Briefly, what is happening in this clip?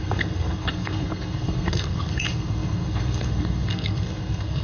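A person chewing a mouthful of rice close to the microphone.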